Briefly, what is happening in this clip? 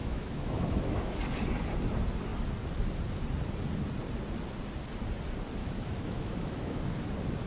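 Steady rain with rolling thunder.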